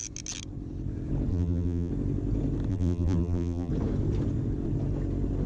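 Boat's outboard motor running steadily at trolling speed, a low even drone. A high hiss stops abruptly about half a second in.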